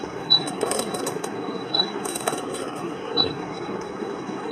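Induction cooktop control panel beeping: a short high beep about every second and a half, three times, then a longer beep near the end, with faint clicks of handling in between.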